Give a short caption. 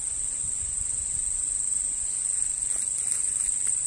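Steady high-pitched buzz of an insect chorus.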